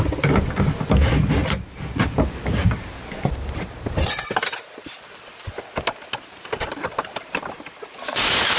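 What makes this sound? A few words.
angle grinder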